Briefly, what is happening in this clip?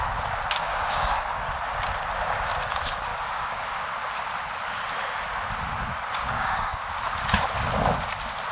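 Steady rush of fast-flowing river water that slowly fades.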